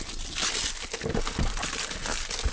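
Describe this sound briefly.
Clear plastic stretch wrap being pulled and torn off a cardboard box, crinkling and crackling irregularly.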